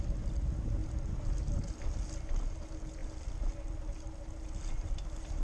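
Wind rumbling on the microphone of a camera mounted on a Lime electric hire bike, with tyre noise from riding along a tarmac path. A steady low hum and light rattles sit under the rumble.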